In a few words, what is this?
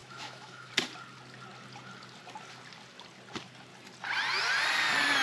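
chainsaw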